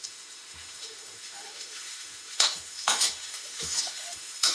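Taro root pieces frying in oil and masala in a kadhai, a low steady sizzle, with a metal slotted spoon scraping and stirring against the pan three times in the second half.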